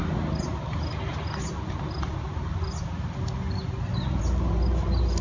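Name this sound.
road traffic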